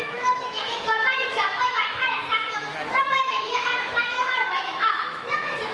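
A young boy speaking continuously into a microphone, delivering a prepared speech.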